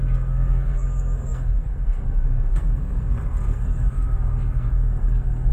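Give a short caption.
Steady low engine and road rumble of a car driving slowly on a city street, heard from inside the cabin.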